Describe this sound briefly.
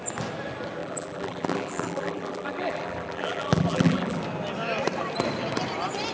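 Futsal game sounds in a sports hall: a ball kicked and bouncing on the hard court in several sharp knocks.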